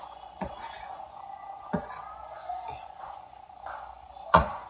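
Metal forks clinking against ceramic plates while eating noodles: four separate clinks, the loudest near the end, over a faint steady hum.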